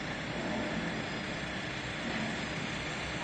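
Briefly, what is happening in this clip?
Steady city street ambience: a continuous hum of distant traffic.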